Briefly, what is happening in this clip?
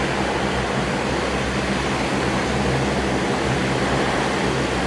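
CASA CN-235 twin-turboprop aircraft taxiing past with both engines and propellers running: a loud, steady rushing drone with low engine tones underneath.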